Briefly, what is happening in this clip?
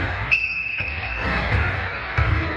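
Basketballs bouncing on a hardwood gym court, a string of irregular thuds as players dribble and shoot.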